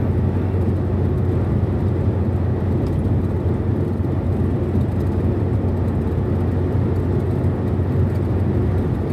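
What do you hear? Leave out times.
Steady, low-pitched road and engine noise heard inside a car's cabin while cruising on a highway.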